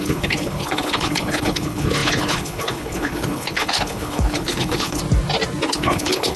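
A screwdriver turning the screws that hold the top panel of a Fractal Design Meshify 2 Compact PC case: faint, irregular small clicks and scrapes of metal on metal, over a faint steady hum.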